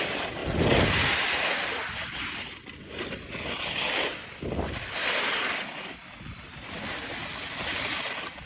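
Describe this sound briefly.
Skis sliding and scraping over packed snow on a downhill run, mixed with wind rushing over the microphone. The noise swells and fades several times.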